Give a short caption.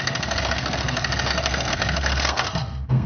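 Impact wrench hammering in two long bursts.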